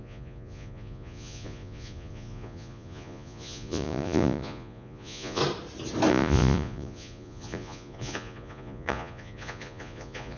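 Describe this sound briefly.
Small screws being worked into a motorcycle's plastic windscreen and cowl with a slim hand screwdriver: scattered light ticks and clicks of the metal tool on the screws and plastic.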